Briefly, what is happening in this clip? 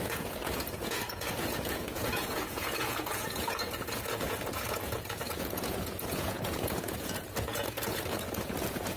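Charcoal pieces being poured into a gravity-fed smoker's charcoal chute, a steady dense clatter of hard chunks knocking together and against the metal.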